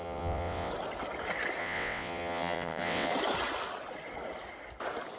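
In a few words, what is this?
sea waves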